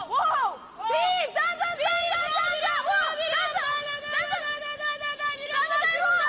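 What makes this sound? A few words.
curlers shouting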